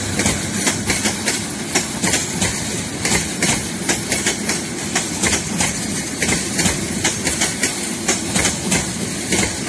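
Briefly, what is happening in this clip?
Intercity passenger train coaches rolling past close by, their wheels clattering in a quick run of clicks over the rail joints above a steady rumble.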